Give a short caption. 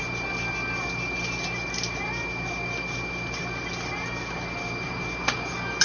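Steady high-pitched whine over a low hum from running ventilation fan and clinic equipment.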